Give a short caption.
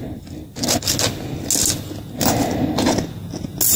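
A small plastic bag crinkling and small etched metal parts clicking as they are handled and set down in a tray: a scattering of faint rustles and light clicks.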